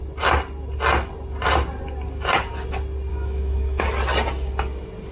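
A chef's knife chopping a white onion on a plastic cutting board: five sharp chops a little under a second apart, then a short scrape about three and a half seconds in as the blade gathers the pieces, and one more tap near the end.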